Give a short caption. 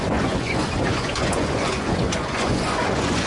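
Ambient noise aboard a slow-moving canal boat: wind rumbling on the microphone, with water lapping and many short crackles and clicks throughout.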